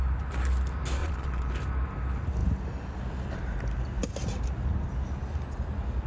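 Steady low outdoor rumble, with a few light clicks and knocks as a steel bowl of vegetables is handled, one sharper knock about four seconds in as the bowl is set down on a stone.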